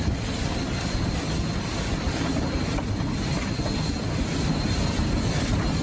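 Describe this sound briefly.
Full-size steam train running, heard from an open car: a steady rumble and clatter of the cars on the track.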